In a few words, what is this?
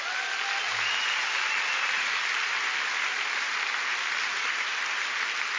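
crowd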